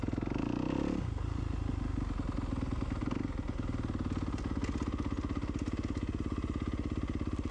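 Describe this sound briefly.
2019 Yamaha YZ250F dirt bike's 250 cc four-stroke single-cylinder engine running under way, its pitch rising and falling with the throttle.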